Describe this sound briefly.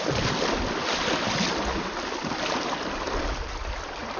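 Shallow, rocky trout-stream riffle flowing around the wading angler: a steady rush of moving water.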